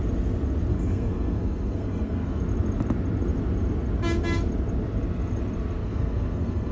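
Steady low road or engine rumble, with a short vehicle horn toot about four seconds in, sounded as two quick beeps.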